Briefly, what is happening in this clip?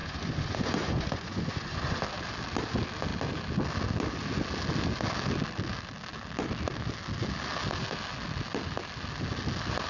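Fireworks display: a dense, continuous run of sharp pops and crackles as fans of golden comets are fired, over a low rumble of wind on the microphone.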